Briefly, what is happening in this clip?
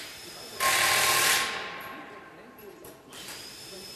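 Impact wrench running the wheel nuts onto a tractor's rear wheel hub.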